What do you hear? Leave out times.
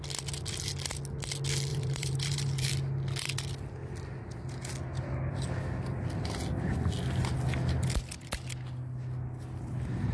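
Quick clicks and scraping handling noise as an HK USP airsoft pistol's magazine is loaded by hand.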